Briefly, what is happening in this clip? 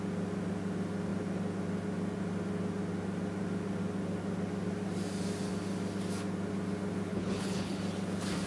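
A steady low electrical hum, with a few short rustling noises over it.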